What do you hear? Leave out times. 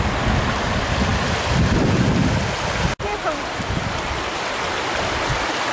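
Shallow stream rippling and splashing over stones, a steady rushing of water.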